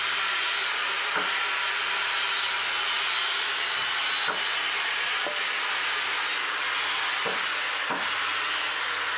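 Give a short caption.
A woodworking machine running steadily.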